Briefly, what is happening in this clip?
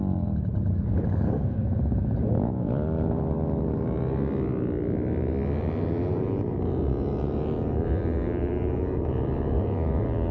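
A Kawasaki ZX-10R's engine and other motorcycles close by revving and accelerating together. Their pitch rises and falls as the throttle opens and closes and gears change.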